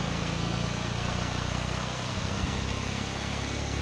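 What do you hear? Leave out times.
Steady rush of water from a small waterfall spilling down a rock face, with a low rumble underneath.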